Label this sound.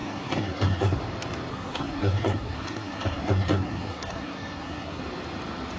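hoses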